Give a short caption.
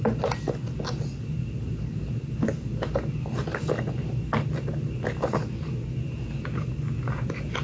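Silicone push-pop fidget toy, its bubbles pressed one after another by fingers: an irregular string of soft pops and clicks over a steady low hum.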